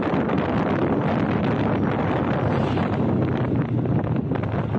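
Loud, steady wind noise buffeting the microphone of a camera carried on a moving motorcycle.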